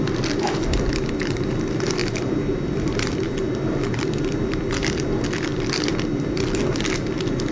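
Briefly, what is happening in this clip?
Cardboard box and paper booklets being handled, giving scattered light crackles and clicks over a steady low hum.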